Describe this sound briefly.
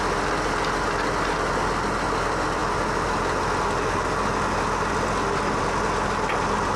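Caterpillar 120 motor grader's diesel engine running steadily.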